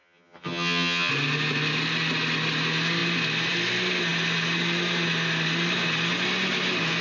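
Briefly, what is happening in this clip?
Electric countertop blender running steadily, blending chopped green onion tops with a little wine.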